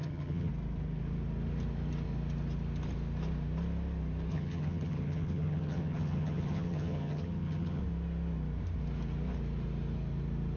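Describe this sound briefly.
Off-road vehicle engine running steadily on a trail ride.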